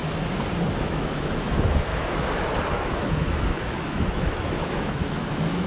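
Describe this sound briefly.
Small ocean waves washing onto a sandy beach, with wind rumbling on the microphone. A faint steady low hum runs underneath.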